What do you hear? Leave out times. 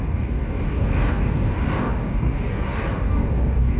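Steady low engine and road rumble heard inside the cabin of a Dacia Logan Stepway running on LPG, under way on the road.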